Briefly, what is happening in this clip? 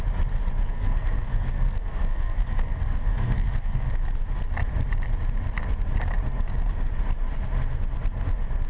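Cabin sound of a BMW M3 E92 lapping a road course: a loud, steady low rumble of road and wind noise with the S65 4.0-litre V8 underneath.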